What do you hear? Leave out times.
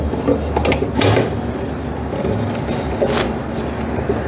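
A few sharp metal clunks and scrapes as a drill press vise and a 5 mm steel plate are set down and shifted into place on the drill press table.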